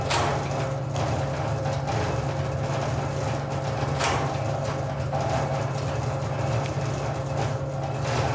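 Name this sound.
shake table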